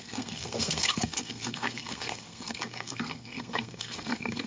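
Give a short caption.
Large cooked black tiger shrimp being peeled by gloved hands: the shell cracking and crackling in many quick sharp snaps, with short tearing scrapes as shell pulls away from the meat.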